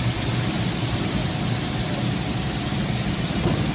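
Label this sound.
factory machinery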